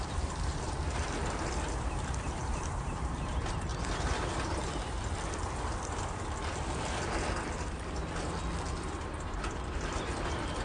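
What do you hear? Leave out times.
A miniature hand-cranked wire-mesh grain drum turning with a steady ratcheting rattle, grain tumbling inside it and pouring down a chute into a bamboo basket.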